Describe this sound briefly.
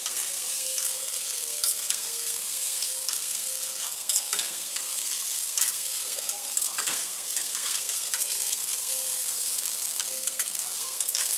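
Garlic fried rice with egg sizzling on a steel teppanyaki griddle while metal spatulas chop, scrape and turn it, with frequent sharp clicks of the spatula edges on the hot plate over a steady sizzle.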